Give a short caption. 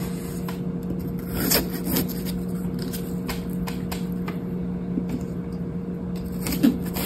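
A small knife cutting and sawing through the rind of a raw pumpkin around the stem, making irregular short scraping, crunching strokes in bursts. A steady low hum runs underneath.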